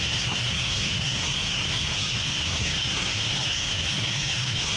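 Steady forest ambience: a continuous high insect chorus of cicada-like buzzing, with a low rumble underneath.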